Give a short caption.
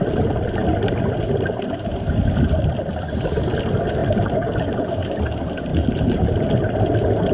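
Underwater ambient noise picked up by a camera in a waterproof housing.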